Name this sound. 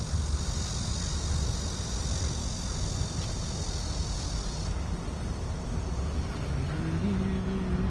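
wind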